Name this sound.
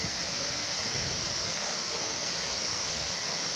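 waterfall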